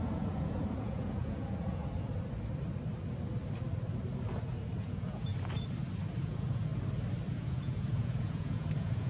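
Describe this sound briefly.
Steady outdoor background noise: a continuous low rumble with a thin, steady high-pitched drone over it and a few faint clicks.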